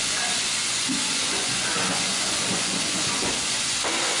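Steam hissing steadily from BR Ivatt Class 2MT 2-6-2 tank locomotive 41312 standing at the platform, released around the engine's front end and cab side. The hiss becomes abruptly louder about four seconds in.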